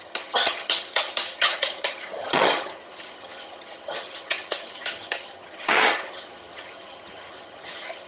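Gloved hands slapping and pressing a lump of seasoned ground beef for donair meat against a countertop: a run of quick wet slaps, then two loud smacks about three seconds apart with softer pats between.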